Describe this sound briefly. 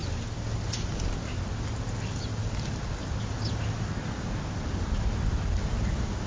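House sparrows and European starlings giving short, scattered high chirps over a steady low background rumble.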